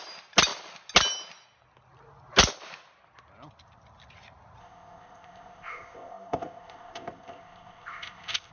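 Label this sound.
pistol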